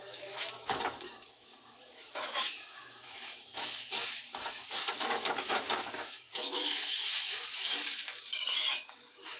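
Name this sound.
frying pan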